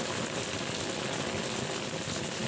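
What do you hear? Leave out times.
Steady rain pouring and splashing on hard ground, an even hiss with no break.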